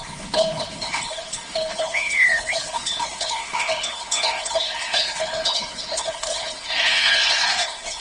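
A flock of sheep bleating, with one long, loud bleat about six and a half seconds in; the sound cuts off suddenly just before the end.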